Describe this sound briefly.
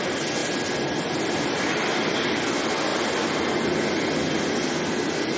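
Steady machine noise of a drill pipe induction hardening and tempering line running in a factory hall: an even, unbroken noise with a few faint high steady tones over it.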